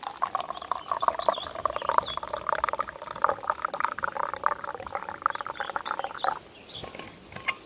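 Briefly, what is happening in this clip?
Coffee pouring from a Stanley vacuum flask into its stainless steel cup.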